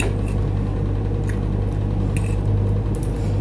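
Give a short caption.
A fork and fingers on a plate of food, making scattered light clinks and scrapes.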